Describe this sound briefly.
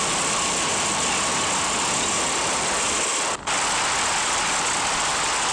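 Steady engine and road noise of a moving vehicle, heard from aboard.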